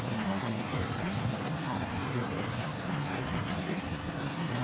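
Ocean surf breaking on a rocky shore: a loud, steady rushing wash of waves.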